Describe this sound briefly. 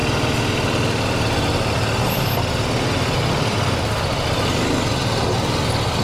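BMW G 310 GS single-cylinder motorcycle engine running steadily as the bike rides along.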